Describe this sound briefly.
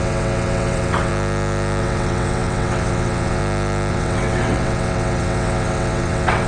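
Steady electrical mains hum picked up by the room's microphone and sound system, a buzz made of many even, unchanging tones. A few faint clicks stand out briefly now and then.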